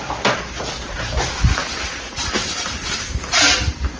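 A few light knocks and handling noises, then a brief scrape near the end as a perforated metal pizza peel slides a pizza into a gas pizza oven.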